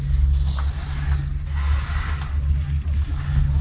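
Riding a chairlift: a steady low rumble with wind on the microphone, and a few brief hissing gusts.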